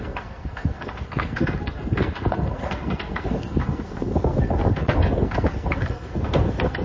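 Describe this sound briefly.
Indistinct voices in the background over a continuous outdoor rumble.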